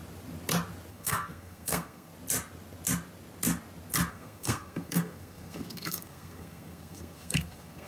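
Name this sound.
slime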